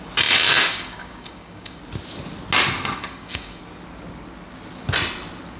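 Three short clicks and rubs of small plastic and metal parts, the first the loudest and longest, the others about two and a half seconds apart: fingerboard wheels, bearings and trucks being handled and fitted together by hand.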